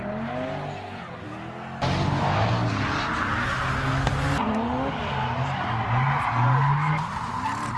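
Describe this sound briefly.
Drift cars' engines revving up and down in repeated rising and falling glides, over the hiss of tyres skidding.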